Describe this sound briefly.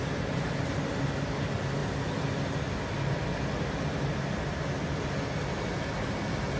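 Steady hum of a powered-up Pfauter PE 150 CNC gear hobbing machine: a constant low drone with an even hiss over it and a faint high whine that comes and goes.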